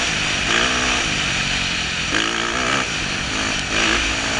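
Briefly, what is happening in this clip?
Dirt bike engine under way, repeatedly revving up through the gears and dropping back as it shifts and accelerates along the trail.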